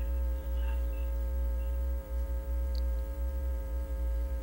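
Steady electrical mains hum with a ladder of overtones, unchanging in level, and a faint tick about three seconds in.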